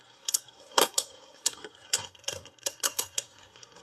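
Two spinning Beyblade tops clashing in a plastic stadium. Sharp, irregular plastic clicks, about a dozen, as they knock against each other and the stadium walls, the loudest about a second in.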